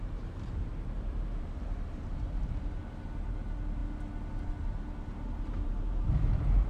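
Ram 1500 Classic pickup's engine running low and slow as the truck crawls down a steep rock slope, a steady low rumble that grows louder near the end.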